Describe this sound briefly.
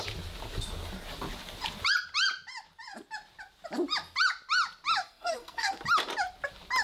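Three-week-old Weimaraner puppies play-fighting, giving many short high-pitched squeals and yelps in quick runs, with some low puppy growling.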